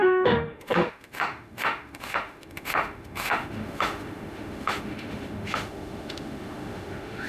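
A chef's knife slicing soaked shiitake mushrooms into strips on a wooden cutting board. There are about nine sharp knife strikes against the board at roughly two a second, spacing out near the end.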